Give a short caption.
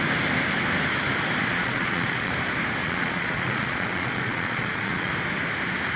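Steady rush of flowing stream water, an even hiss with no breaks or distinct splashes.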